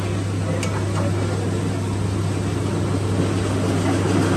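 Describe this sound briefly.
Leaf-spring bending press running with a steady, strong hum from its motor or pump.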